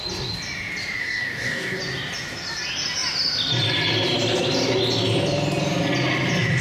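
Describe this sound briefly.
Wild birds singing in woodland: many repeated chirps and several descending whistles, over a low background of people's voices.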